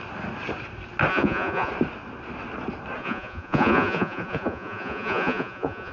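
Two sharp knocks about two and a half seconds apart, with lighter taps and rustling between them.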